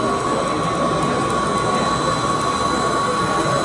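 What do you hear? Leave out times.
Busy exhibition-hall background: indistinct chatter of many people under a steady, constant high hum.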